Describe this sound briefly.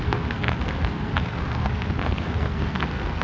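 Rain falling on an open umbrella held overhead: a steady hiss dotted with many sharp drop hits.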